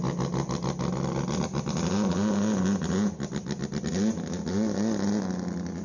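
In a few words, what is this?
boat engine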